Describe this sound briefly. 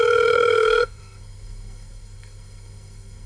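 Telephone ringback tone heard through a phone handset while an outgoing call rings unanswered.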